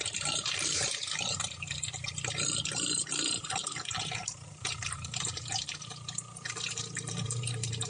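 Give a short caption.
A camper's 12-volt water pump runs with a steady low hum while plumbing antifreeze is poured from a jug into its inlet, gurgling and splashing. The pump is drawing antifreeze in to charge the water lines for winter.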